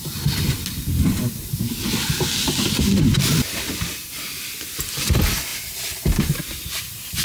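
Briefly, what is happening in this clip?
Bed being made up: duvet and pillows rustling as they are shuffled and spread.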